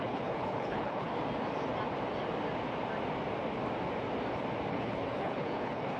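Steady running noise heard inside the passenger cabin of a JR West N700 series 8000 Shinkansen: an even rushing hum that holds at one level throughout.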